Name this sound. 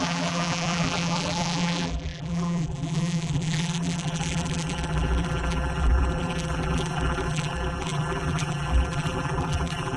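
vehicle engine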